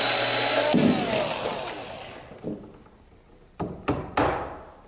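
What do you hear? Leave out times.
Electric drill running steadily with a nail chucked as the bit, boring a pilot hole through a mitred wooden riser into the skirt board.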